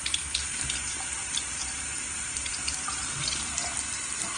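Tap water running through a 1080-degree swivel faucet aerator and splashing into a small bathroom sink basin: a steady hiss with small scattered splashes.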